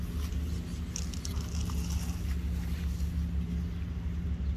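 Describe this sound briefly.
A steady low rumble.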